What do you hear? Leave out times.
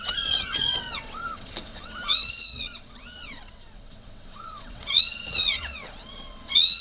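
A litter of newborn kittens, eyes still closed, mewing over and over in thin, high calls that each rise and fall in pitch, several crying at once. They are hungry kittens crying to be fed.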